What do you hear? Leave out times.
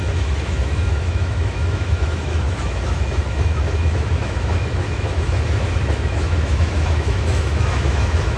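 Freight cars of a passing manifest train, mostly covered hoppers, rolling by with a steady heavy rumble and the rattle and clatter of steel wheels on the rails.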